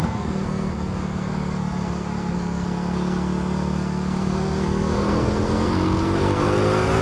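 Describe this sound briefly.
Stock exhaust of a 2023 Indian FTR Sport's V-twin engine under acceleration.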